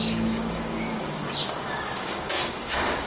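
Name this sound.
birds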